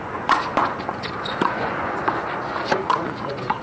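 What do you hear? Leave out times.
One-wall handball rally: sharp, irregular smacks of a hand striking the ball, the ball hitting the wall and bouncing on the court.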